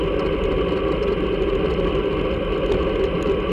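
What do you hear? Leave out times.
Steady rumble of wind buffeting and road vibration picked up by a camera mounted on a road bike's handlebars while riding.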